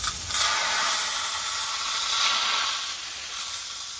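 Water rushing out of a gate valve on a standpipe outlet as the line is flushed of sediment, a steady loud hiss that eases off near the end.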